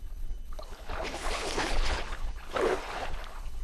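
A small four-foot cast net thrown for distance, with a long rushing swish about a second in as the net and its long hand line fly out, then a shorter burst near three seconds. A steady low wind rumble runs underneath.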